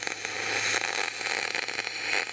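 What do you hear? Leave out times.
MIG welding arc from a push-pull gun laying a bead on aluminum with 0.047-inch 4043 aluminum wire. The arc gives a steady crackling hiss over a low hum that does not let up.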